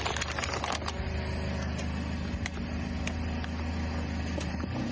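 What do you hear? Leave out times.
Car engine running steadily with a low hum while its tyre rolls over plastic cups full of liquid.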